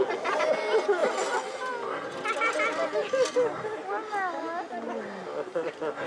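Indistinct chatter of several voices, with no clear words.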